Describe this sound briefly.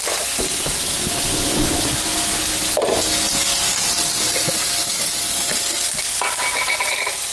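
Sliced zucchini frying in a cast iron skillet: a steady sizzle that starts as the slices go into the hot pan, with a few knocks as more slices are added.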